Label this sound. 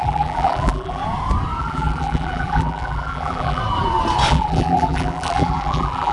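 siren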